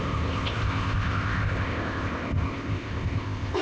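Steady low rumble of road traffic, with a short higher-pitched sound near the end.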